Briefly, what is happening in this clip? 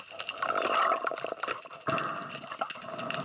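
Water noise heard through a diver's camera housing: dense crackling clicks and water rushing.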